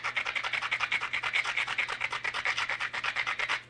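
Abrader rubbed quickly back and forth along the edge of a flint piece, grinding down the striking platform: an even scraping of about a dozen strokes a second that stops just before the end.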